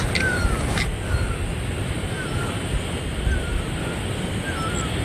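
A bird repeating a short, clear call that wavers downward in pitch, about once a second.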